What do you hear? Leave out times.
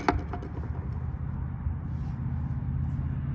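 A motor vehicle's engine running steadily.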